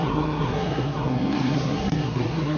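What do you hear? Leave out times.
Race car engines running at speed around the circuit, several engine notes overlapping and holding fairly steady.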